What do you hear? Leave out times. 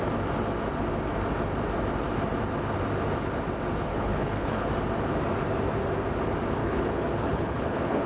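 Diesel locomotives standing with their engines idling: a Class 43 HST power car and a Class 50 side by side, running loud and steady.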